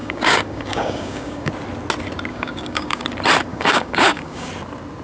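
A string of short scrapes and clicks as the pilot bit of a cordless drill's hole saw is set against wooden siding, most of them in the second half; no drill motor runs.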